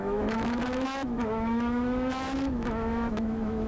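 Kawasaki Z900's inline-four engine accelerating hard through the gears. The engine note climbs, then dips briefly at an upshift about a second in and again near three seconds, and turns harsh near the top of each gear.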